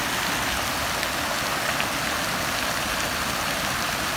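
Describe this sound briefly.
Many water jets of a large public fountain falling and splashing into its basin: a steady hiss.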